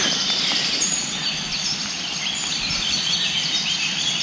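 Small birds chirping faintly: many short, high calls over a low, even outdoor background noise, with one small click just after the start.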